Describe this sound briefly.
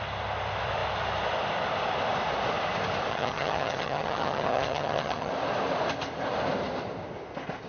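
SU45 diesel locomotive passing at speed with a rake of double-deck passenger coaches: a low engine drone as it approaches, growing loud as the train goes by, with wheels clicking over the rail joints as the coaches pass.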